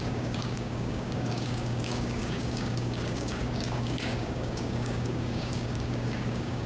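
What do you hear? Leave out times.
A spatula mixing a thick, wet mashed-potato mixture in a pot: faint soft squelches and scattered light ticks against the pot, over a steady low hum.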